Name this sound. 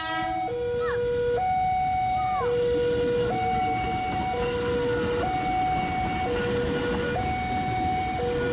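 crossing alarm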